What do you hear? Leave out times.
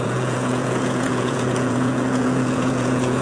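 Powersmart 80-volt cordless twin-blade mower running with a steady electric hum while mulching grass and leaves.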